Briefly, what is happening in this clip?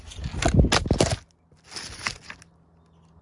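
A phone on a small tripod tipping over and falling.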